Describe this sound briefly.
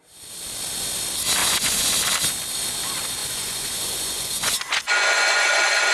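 Metal lathe turning a cast iron chuck back plate, the cutting tool on the spinning face: a steady machine whine with several held tones over a hiss.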